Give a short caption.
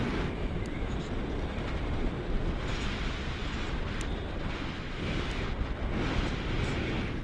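Wind rushing over an action camera's microphone in flight under a tandem paraglider.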